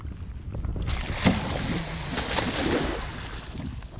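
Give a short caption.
Wind buffeting the microphone in a steady low rumble.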